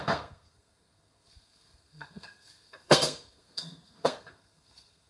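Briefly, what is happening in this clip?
A spatula knocked quickly several times against glass kitchenware, knocking off the last of the chocolate brownie batter.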